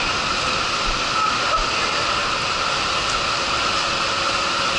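Water rushing steadily into a water slide's start pool and down the flume, a constant loud rush.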